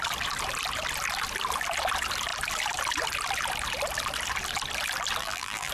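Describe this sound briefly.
A small stream of water trickling and splashing over rocks: a steady, continuous run of many tiny splashes.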